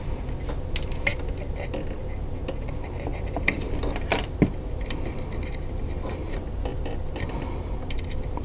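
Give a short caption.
Light, irregular clicks and snips of a hand wire stripper working the ends of a thin four-strand RGB wire, stripping the insulation off the 26-gauge conductors.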